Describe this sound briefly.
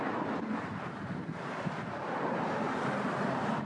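A Tatra T4D tram set running along street track, its wheels and running gear rumbling and growing louder as it comes close, with a few sharp knocks from the track.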